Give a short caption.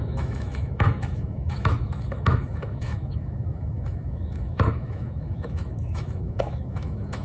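A basketball bouncing on a concrete driveway: a string of irregular, sharp thuds.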